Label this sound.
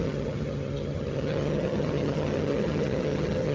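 floodwater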